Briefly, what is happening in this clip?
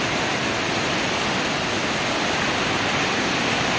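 A fast, swollen river running brown with floodwater over rapids: a steady, unbroken rush of water.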